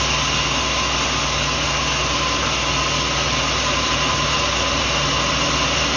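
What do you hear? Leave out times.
Sawmill machinery running steadily.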